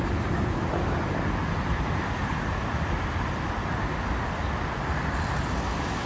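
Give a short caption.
Steady outdoor ambience of road traffic: a constant rumbling hum with no single event standing out.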